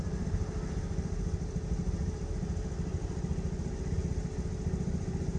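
Machinery running steadily, a low pulsing rumble with a constant hum over it, as fuel is pumped.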